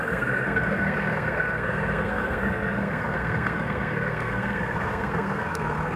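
Small tiller outboard motor on a skiff running steadily at low speed, a low engine note with a steady high whine over it.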